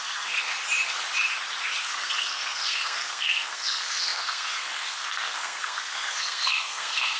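Blue-and-white flycatcher fledgling calling: short, high notes repeated about twice a second, over a steady background hiss.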